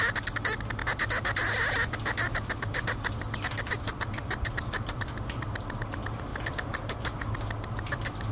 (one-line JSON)
{"title": "Кемер/Анталия, Турция - Foot shower", "date": "2021-07-13 06:25:00", "description": "Unusual sounds of foot shower", "latitude": "36.67", "longitude": "30.57", "altitude": "4", "timezone": "Europe/Istanbul"}